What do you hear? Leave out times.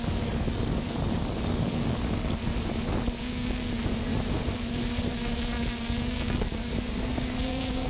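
3DR Solo quadcopter's electric motors and propellers, heard from the GoPro carried on the drone, making a steady hum over a rough rush of air buffeting the microphone while the drone hovers.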